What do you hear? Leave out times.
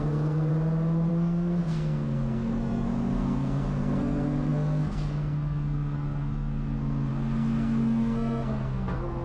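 Turbocharged SR20DET four-cylinder of a 1990 Nissan Silvia S13, heard from inside the cabin while driving at highway speed.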